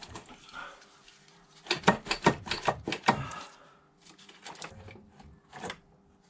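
A quick, uneven run of sharp metallic clicks and clatter lasting about a second and a half, from hand tools working bolts on top of an engine, followed by a couple of single knocks.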